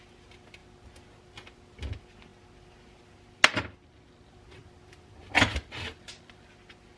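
Metal knocks and clicks as a 1920s Keystone Iron City hand-crank grain grinder is taken apart by hand, its geared shaft and parts knocking against the cast-iron housing. There is a sharp clack about three and a half seconds in and a short cluster of knocks around six seconds.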